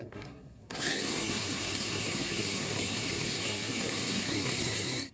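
Electric mini food chopper, a glass bowl with a motor head on top, grinding a raw chicken thigh mixture into paste. A few knocks come as the motor head is seated, then the motor whirs up to speed and runs steadily for about four seconds before cutting off.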